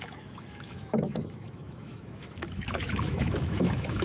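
Paddling a small outrigger canoe (bangka): paddle strokes through the water with a few sharp knocks, likely the paddle against the hull. The water sound grows louder and busier in the second half.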